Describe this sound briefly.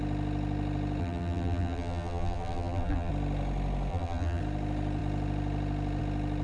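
Avant 650i compact loader's diesel engine running steadily while driving the hydraulics of its Digger 260 backhoe attachment as it digs soil. The engine note shifts a few times under changing load, with a few short clunks from the digger's bucket and boom.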